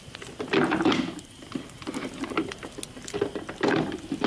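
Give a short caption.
Hand-operated vegetable dicer cutting potato slices into small cubes.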